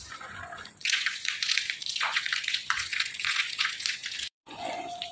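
Heavy rain pattering on an open umbrella and splashing on a wet tiled rooftop, a dense hiss of fine drops that grows louder about half a second in and cuts out for a moment near the end.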